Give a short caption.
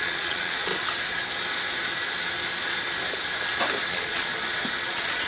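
Tap water spraying from a sink faucet onto raw whole chickens in a water-filled stainless-steel sink, a steady rush of running water with a few faint clicks.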